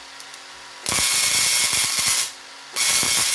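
Large Tesla coil firing in two bursts of loud, buzzing spark discharge into the air: the first starts about a second in and lasts well over a second, the second is shorter and comes about three seconds in.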